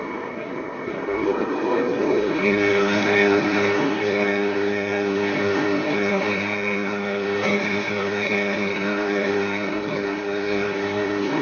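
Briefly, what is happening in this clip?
Yamaha 15 hp Enduro two-stroke outboard motor running at a steady throttle, driving an inflatable dinghy.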